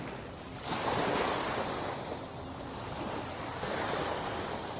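Sea waves washing onto a sandy beach, the surf swelling up about a second in and again near the end.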